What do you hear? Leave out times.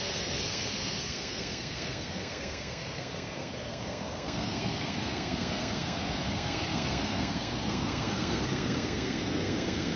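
Rushing water of a swollen, muddy river in flood, a steady noise without pitch.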